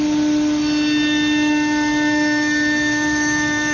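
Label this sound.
CNC router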